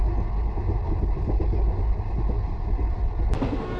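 Passenger express train running at speed, heard from beside an open coach window or door: a steady, loud, deep rumble of the moving train and rushing air. About three and a half seconds in, the sound changes abruptly to a lighter running noise.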